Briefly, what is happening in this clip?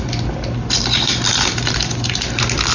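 Foil wrapper of a Topps Chrome trading-card pack being torn open and crinkled by hand.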